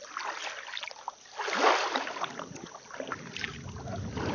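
Double-bladed kayak paddle stroking through the water, with faint splashing and dripping from the blades; the loudest splash comes about two seconds in.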